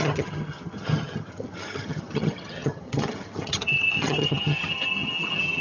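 Handling noise from a phone being carried with its lens covered: irregular bumps and clicks. From about three and a half seconds in, a steady high-pitched whine joins in.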